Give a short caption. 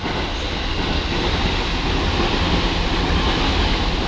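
Series E257 electric limited-express train passing close alongside the platform.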